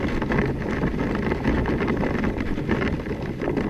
Dual contact microphone recording of a small flag-pole near an entrance to a gas station store. The wind is turning the flag sideways, rotating a plastic pole in it's socket. Recorded using ZOOM H5.